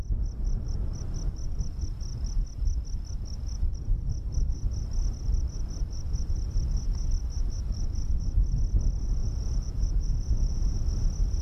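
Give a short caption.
A continuous, rapidly pulsing high-pitched trill like a chorus of crickets, over a steady low rumble. It starts and stops abruptly.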